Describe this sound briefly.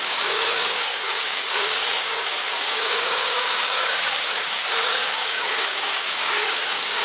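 Electric angle grinder with a sanding disc running and sanding a wooden strip, its pitch wavering as it bears on the wood.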